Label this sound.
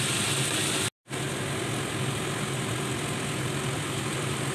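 machine hum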